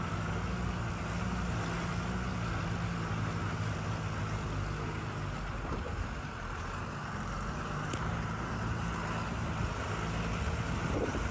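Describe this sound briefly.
Bus engine running under load with a steady low drone, mixed with rumbling road noise from the rough gravel track.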